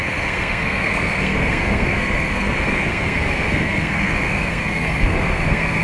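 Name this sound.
wind and truck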